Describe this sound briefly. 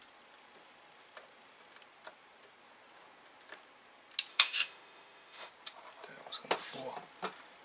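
Scattered light clicks and ticks of a screwdriver and small metal parts as screws are backed out of an Atari 1050 floppy disk drive to free its spindle motor.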